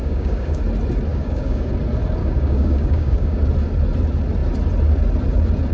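Steady low rumble of a car driving at town speed, engine and tyre noise heard from inside the cabin.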